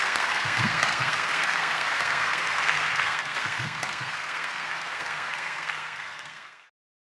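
Audience applauding, a dense, steady clapping that eases slightly and then cuts off abruptly about six and a half seconds in.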